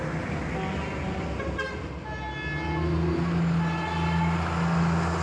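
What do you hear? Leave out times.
Military Humvees driving past on a wet street: engines running, tyres hissing on the wet road, and short horn toots on and off.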